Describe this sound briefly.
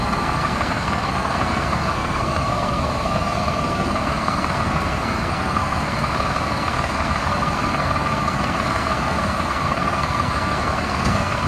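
Fire truck's diesel engine idling steadily with its rumble, a steady high tone running over it.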